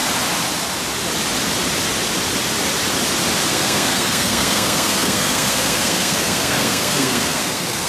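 Creek water rushing steadily down rock slabs and over small waterfalls, an even noise with no let-up.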